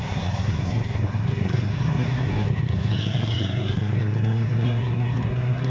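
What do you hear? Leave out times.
Auto rickshaw's small engine running steadily as it rides through city traffic, heard from aboard as a continuous low drone. A few short high-pitched sounds from the surrounding traffic come through now and then.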